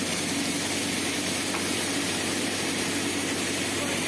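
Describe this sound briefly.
Tractor-driven soybean thresher running: the Farmtrac tractor's engine and the spinning thresher drum give a loud, steady drone.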